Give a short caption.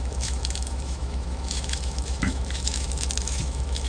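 Hands unwrapping a small bundle of plastic wrapping and tape: soft, scattered crinkling and rustling, over a steady low hum.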